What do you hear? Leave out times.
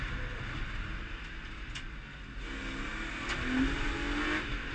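Inside the cabin of a stripped-out BMW rally car driven hard: the engine revs up in repeated short climbs and drops back at each gear change, over steady road noise.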